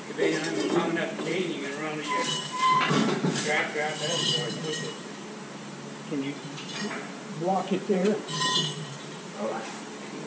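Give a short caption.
Steel pry bar knocking and clinking against steel as a heavy lathe on roller pipes is levered along.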